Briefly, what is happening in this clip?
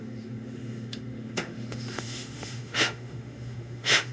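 Light rustling and faint clicks from hands brushing a cricket off, over a steady low hum.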